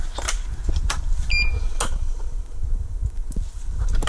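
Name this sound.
electrical tester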